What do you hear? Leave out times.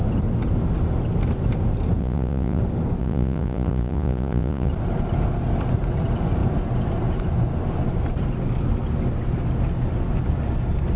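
Steady low rumble of a car's engine and tyres heard from inside the cabin while driving.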